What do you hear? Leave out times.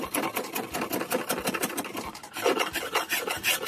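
Metal spokeshave taking a fast series of short scraping cuts along the edge of a round wooden stool top, rounding the edge over.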